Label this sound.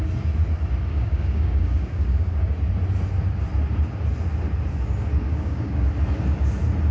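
metro train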